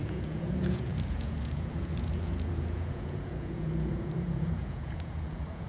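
A steady low rumble with a few faint ticks and rustles scattered through it.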